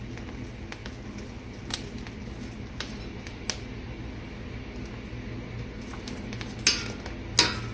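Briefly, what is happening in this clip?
Poblano peppers roasting over open gas burner flames, with scattered small crackles and clicks under a steady low hum.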